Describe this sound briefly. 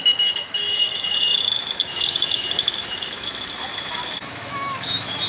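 Busy outdoor fair ambience: background voices and traffic noise that grow louder, with vehicle horns tooting several times.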